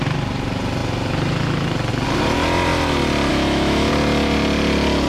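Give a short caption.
Dual-sport motorcycle engine running as it rides a rough trail, its pitch rising and falling with the throttle.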